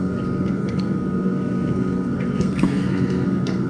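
People chewing food close to the microphone, with faint small wet clicks and smacks. A steady low hum runs underneath.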